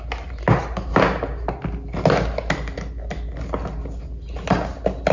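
Plastic display box and cardboard sleeve of a pyraminx speed cube being handled and opened: a handful of sharp taps and knocks, the loudest near the end.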